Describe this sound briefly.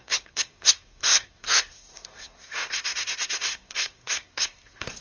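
Sandpaper on a sanding block rubbed quickly back and forth along the edge of a thin vacuum-formed plastic canopy piece, to even and square the edge.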